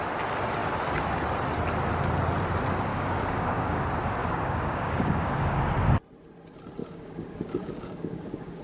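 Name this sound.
wind, car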